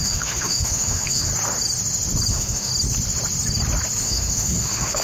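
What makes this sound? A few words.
water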